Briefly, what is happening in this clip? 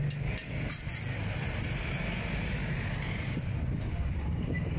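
Steady low rumble of road traffic on a city street.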